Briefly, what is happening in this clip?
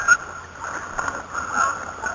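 Brush and branches swishing and scraping against a person and a handheld camera as they push through dense scrub, in uneven bursts with sharp snaps here and there.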